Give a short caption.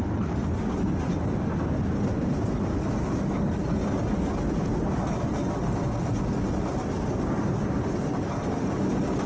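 Tram running along its rails, heard from inside the car: a steady rumble of wheels on track.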